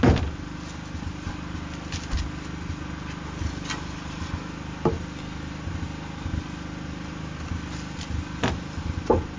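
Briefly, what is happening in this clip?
Irregular wooden knocks and thuds as fire-charred log-round deck blocks and the plank deck frame are shifted and set in place by hand.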